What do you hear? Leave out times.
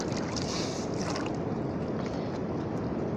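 Steady wash of sea and wind noise, with short scrapes and splashes of hands digging through shell grit in shallow seawater.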